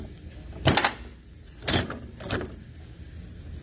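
Oily steel clutch drum and plates from a Ford 8F35 automatic transmission clanking as they are handled and set down. There are three knocks: the loudest, a double one, about one seconds in, then two lighter ones about a second and a second and a half later.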